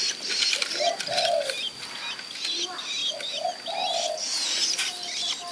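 Three-week-old long-tailed shrike nestlings begging for food: a rapid run of high chirps, with a few lower, drawn-out calls mixed in.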